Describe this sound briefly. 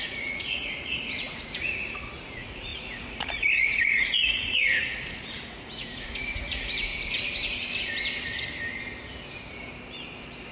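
Birds singing and chirping.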